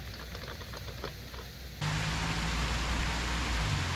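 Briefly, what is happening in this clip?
Light clicking of lock paddle gear being wound.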